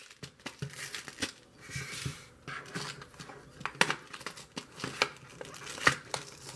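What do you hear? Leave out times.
Plastic Tamagotchi blister packaging being handled and opened: crinkling, crackling and snapping of stiff clear plastic against its card backing. It starts with a few scattered clicks.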